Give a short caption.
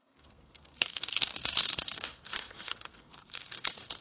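Clear slime being stretched and pulled by hand.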